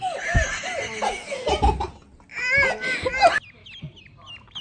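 Giggling and laughter, then, after a cut about three and a half seconds in, ducklings peeping: a quick run of short chirps, each falling in pitch.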